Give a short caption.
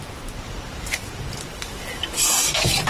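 Mostly quiet, with a few faint light taps as fingers press paper pieces onto a card.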